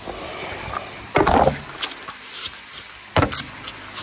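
Knocks of objects set down and picked up on wooden pallet boards: one sharp knock about one and a half seconds in, then a pair of lighter knocks near the end.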